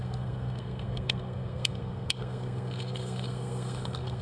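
A steady low motor hum, with a few sharp clicks between about one and two and a half seconds in from the sections of a baiting pole being handled and clipped together.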